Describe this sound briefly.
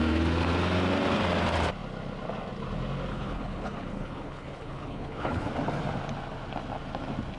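2017 Jeep Cherokee Trailhawk engine revving under load as it climbs a dirt trail.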